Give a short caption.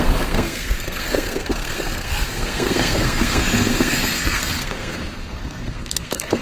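Santa Cruz 5010 mountain bike ridden on dusty dirt singletrack: a steady rolling noise of the tyres on the dirt, with the bike knocking and rattling over bumps now and then, and wind rumbling on the microphone.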